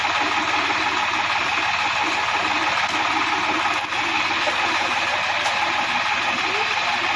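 Sonalika tractor's diesel engine idling steadily.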